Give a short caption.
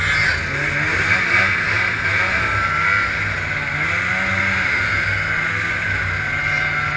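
Snowmobile engine running.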